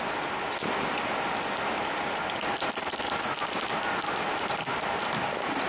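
A Père David's rock squirrel chewing a mouthful of banana: faint, quick wet clicks and smacks, a single one about a second in, then a dense run in the middle that thins out toward the end.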